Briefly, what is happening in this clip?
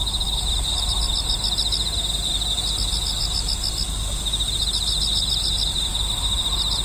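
Night insects singing in the fields: a steady high trill.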